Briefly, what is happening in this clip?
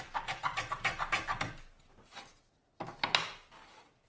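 Small hand plane shaving the edges of thin wooden kayak ribs: a series of about a dozen strokes of uneven length, each a rasping scrape with a fine chatter, separated by short pauses.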